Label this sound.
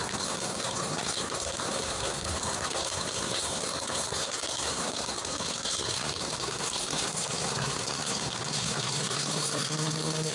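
electric cooker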